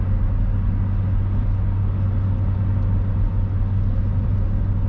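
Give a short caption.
Steady road noise inside a moving car's cabin: a low rumble of engine and tyres on a wet road.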